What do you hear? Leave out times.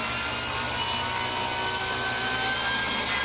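Electric saw ripping soaking-wet treated lumber, its motor pitch wavering up and down as it labours in the cut.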